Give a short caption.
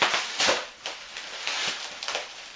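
Plastic bubble wrap crinkling and crackling as it is cut and pulled off an exhaust header, in an irregular run of sharp crackles.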